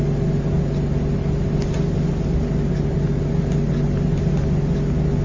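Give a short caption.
A steady low machine hum that holds the same pitch throughout, with a few faint light clicks.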